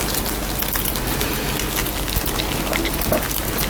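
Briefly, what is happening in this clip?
Pet rats chewing dried mealworms: a steady run of small, quick crunching clicks and crackles, with a few louder snaps here and there.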